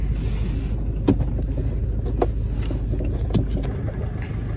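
Inside a stationary car: a steady low engine hum with three sharp clicks, about a second apart. The low hum drops away about four seconds in.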